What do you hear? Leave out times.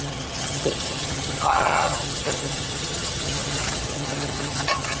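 Pork belly sizzling as it grills over a portable gas burner, a steady frying hiss with a few light clicks.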